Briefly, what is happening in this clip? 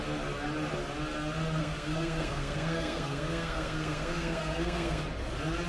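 A motor vehicle engine running nearby.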